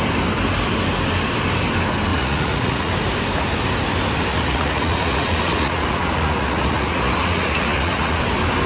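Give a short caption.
Steady city road traffic from cars and motorbikes on a busy multi-lane road.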